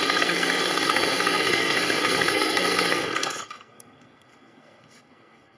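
Two small two-stroke string trimmer engines, a Troy-Bilt and an older Homelite, running together at a steady speed. The sound cuts off abruptly about three and a half seconds in, leaving only faint background.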